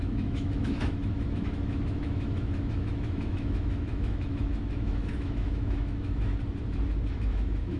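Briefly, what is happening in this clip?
Cab interior noise of an EU07 electric locomotive running light along the track.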